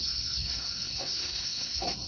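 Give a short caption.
Steady high-pitched chorus of insects chirring in the field.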